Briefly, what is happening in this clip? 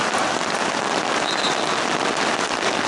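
Steady rain falling, with many small, sharp drop ticks close to the microphone.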